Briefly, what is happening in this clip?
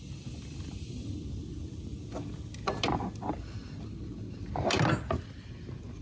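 Handling noise from fingers working small parts on an ATV carburetor while a rubber seal is pressed back onto the choke lever: irregular clicks, taps and short scrapes, with a few louder knocks spread through.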